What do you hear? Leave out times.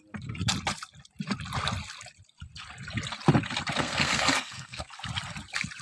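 Sea water sloshing and lapping against the hull of a small outrigger boat, coming in uneven surges.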